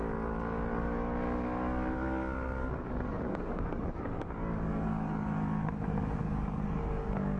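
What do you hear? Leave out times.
CFMOTO NK400's parallel-twin engine through a Yoshimura Alpha R77 aftermarket exhaust under hard riding: revs climb repeatedly through the gears, with sudden drops at each upshift.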